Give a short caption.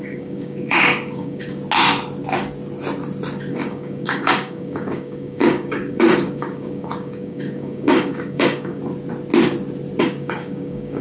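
Close-up mouth eating sounds.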